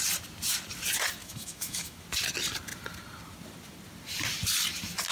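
Baseball cards being flipped through by hand, a few short papery swishes. After a quiet stretch, about three and a half seconds in, comes the rapid crinkling of a wrapped card pack being picked up and handled.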